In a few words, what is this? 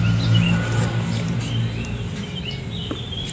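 bird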